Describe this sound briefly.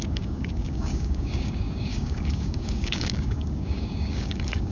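Loose stones clicking and crunching as a person shifts on a rocky shore and handles a caught fish, over a steady low rumble.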